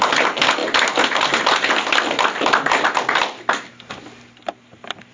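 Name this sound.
applause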